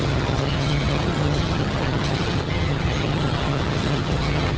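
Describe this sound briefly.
Freight train of hopper cars rolling across a steel elevated railway bridge overhead: a steady, loud rumble of wheels and cars that holds level throughout.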